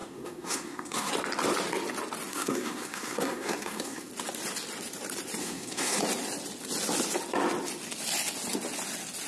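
Cardboard box and plastic bag being handled as a packaged lamp is unboxed: irregular crinkling of plastic wrap and rustling and scraping of cardboard, with scattered clicks and one sharper snap about two-thirds of the way through.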